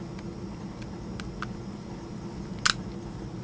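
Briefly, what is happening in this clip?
An iPod 5th generation's case being pressed shut by hand, giving a few short clicks as the back snaps onto the front.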